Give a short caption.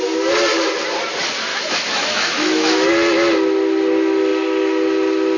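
Klondike Katie steam locomotive's chime whistle blown in a series of blasts of a several-note chord, the pitch bending up as the valve opens and wavering as the whistle is played.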